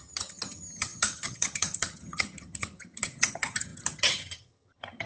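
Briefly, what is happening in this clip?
Eggs with chopped onion and tomato beaten by hand in a stainless steel bowl: the utensil clicks against the bowl in fast, steady strokes.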